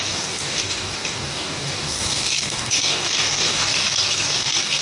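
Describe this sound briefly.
Spinach and cheese balls deep-frying in hot oil in a kadhai.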